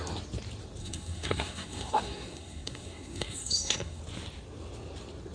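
Backyard hens pecking at chopped vegetables on wood-chip litter: scattered soft taps and patter, a brief quiet chicken call about two seconds in, and a short high chirp falling in pitch near four seconds.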